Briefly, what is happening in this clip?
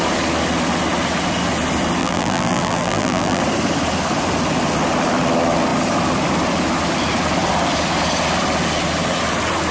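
US Navy H-60 Seahawk helicopters running on the flight line, with one lifting off: a steady, loud noise of rotor blades and turbine engines.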